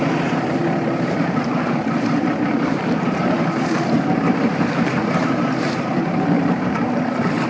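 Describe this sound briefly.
Motorboat engine running steadily, a constant hum, under wind and water noise.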